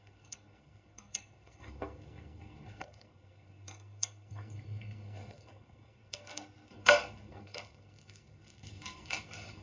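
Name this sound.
spoon and bowl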